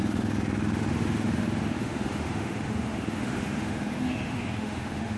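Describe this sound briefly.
Diesel engine of a Khlong Saen Saep passenger boat running as the boat pulls away.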